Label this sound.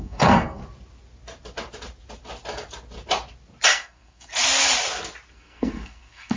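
cordless drill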